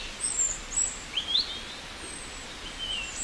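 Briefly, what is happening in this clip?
Small birds chirping and trilling: a busy, overlapping run of short high calls, quick pitch slides and rapid trills.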